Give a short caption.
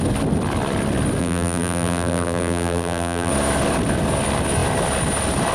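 Airbus AS350 Écureuil helicopter running at close range: steady rotor beat with its turbine, lifting off and hovering low.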